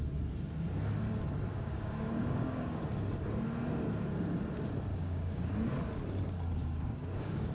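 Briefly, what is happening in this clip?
Snowmobile engine running at speed, a steady drone.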